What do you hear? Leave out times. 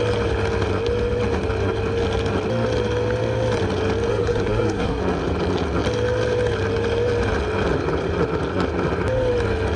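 Corded electric rotary lawnmower running while cutting grass: a steady motor hum with a whine that wobbles slightly in pitch.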